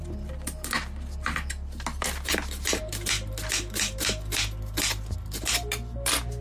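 Chef's knife chopping on a wooden cutting board, cutting through broccoli and then napa cabbage stalks: a run of sharp knocks, about two to three a second, a little quicker in the second half.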